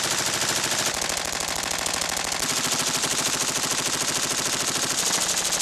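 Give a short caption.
5.56 mm rifle fired on full automatic from a drum magazine.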